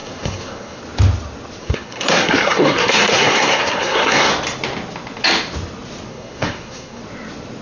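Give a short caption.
Knocks and clatters of things being handled indoors: a few single knocks and a dull thud.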